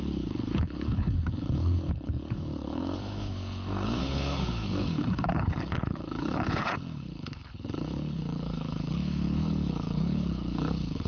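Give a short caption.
KTM 350 EXC-F four-stroke single-cylinder enduro engine running at low revs.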